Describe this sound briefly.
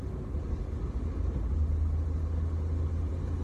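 An old car's engine and road noise heard from inside the cabin while driving: a steady low drone.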